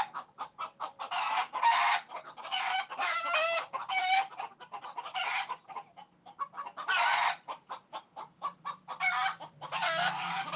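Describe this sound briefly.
Frightened roosters squawking and clucking in alarm: a dense run of short, loud, harsh calls in quick succession, with a few longer calls among them.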